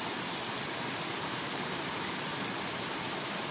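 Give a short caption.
Steady, unbroken rush of water.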